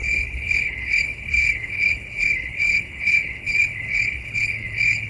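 Crickets chirping in an even rhythm, a little over two short chirps a second.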